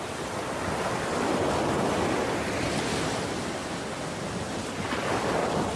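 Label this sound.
ocean waves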